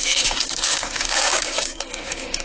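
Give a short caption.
A trading-card pack wrapper being torn open and crumpled by hand.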